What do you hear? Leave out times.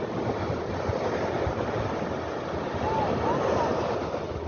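Ocean surf washing up the sand: a steady rushing that swells and eases as each wave runs in and draws back.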